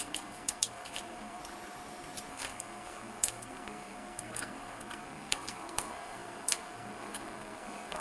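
Small irregular clicks and light scrapes of a metal spoon against a plastic spoon while portioning coconut macaroon mixture into paper liners, about a dozen faint clicks in all.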